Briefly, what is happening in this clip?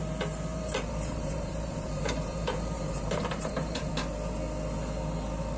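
JCB 3DX backhoe loader's diesel engine running steadily while its backhoe bucket digs into rocky soil.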